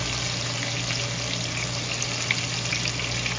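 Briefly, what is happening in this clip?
Battered shrimp deep-frying in hot oil, a steady sizzle full of fine crackling.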